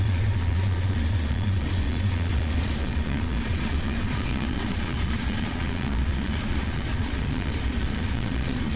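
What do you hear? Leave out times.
Freight train rolling past: a loud, steady heavy rumble from the train and its cars.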